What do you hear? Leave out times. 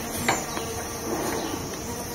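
A faint steady buzzing hum with a few soft clicks of a person chewing food.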